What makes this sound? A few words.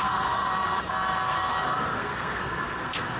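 model train horn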